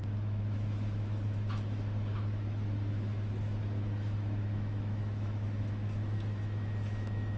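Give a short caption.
A few knocks and taps of a knife on a plastic cutting board.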